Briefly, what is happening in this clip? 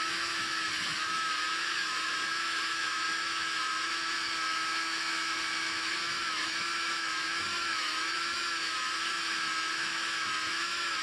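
Yamaha Apex RTX snowmobile's four-stroke four-cylinder engine running at a steady cruise, its note wavering slightly up and down.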